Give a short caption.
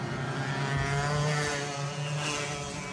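Racing go-kart engines revving up and down as karts take a chicane, the engine note rising and falling several times as one kart after another passes.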